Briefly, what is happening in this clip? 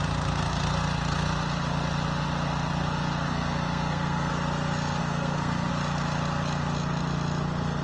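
Gas snowblower engine running steadily.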